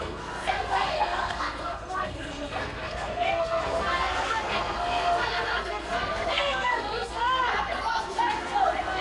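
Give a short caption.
Several voices of young footballers and onlookers shouting and calling over one another across the pitch.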